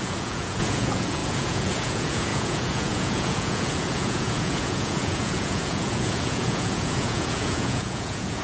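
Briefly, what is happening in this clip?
Whitewater rapids of a mountain stream rushing over boulders.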